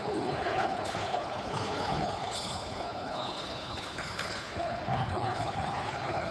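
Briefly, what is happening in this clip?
A basketball bouncing on a hardwood gym floor during play, with a steady background of players' and spectators' voices echoing in a large gym.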